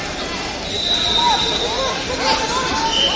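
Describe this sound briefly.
Busy sports-hall ambience: people talking across the hall.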